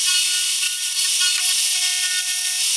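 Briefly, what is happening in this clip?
Milling machine end mill cutting the spur points into a 1020 steel blank: a steady high whine and hiss of the cut.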